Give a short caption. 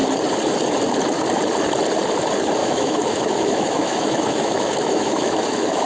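Small mountain stream splashing down a short cascade over rocks, a steady, unbroken rush of running water.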